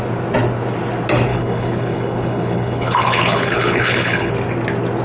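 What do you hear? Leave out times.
A glass measuring cup clinking and knocking against a stainless steel stockpot while cabbage juice is scooped out, with some liquid sounds. The knocks are scattered.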